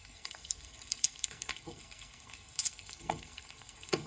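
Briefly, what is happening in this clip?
Eggs frying in a non-stick frying pan, sizzling and crackling, with scattered sharp knocks and clicks of eggshell and utensils against the pan.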